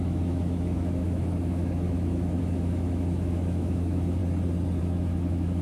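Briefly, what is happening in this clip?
Steady drone of a small propeller aircraft's engine and propeller in flight, heard from inside the passenger cabin: a deep, even hum with several steady tones above it.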